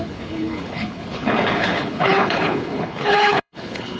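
Indistinct background voices over a general hubbub. A short, loud held tone comes near the end, then the sound cuts out abruptly for a moment.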